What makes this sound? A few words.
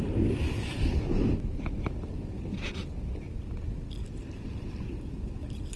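wind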